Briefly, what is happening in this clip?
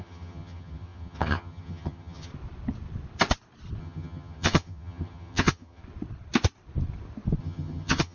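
Pneumatic brad nailer firing nails into pine pallet boards.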